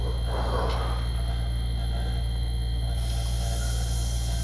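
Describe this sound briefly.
A steady low hum under a faint, thin airbrush air hiss as paint is sprayed at low pressure.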